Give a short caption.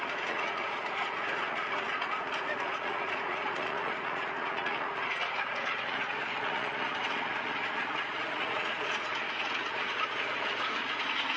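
Areca nut cracking machine running, driven by a small engine: a steady, dense clatter and crackle of nuts being cracked over the engine's even running hum.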